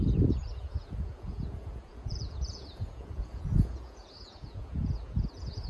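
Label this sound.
songbird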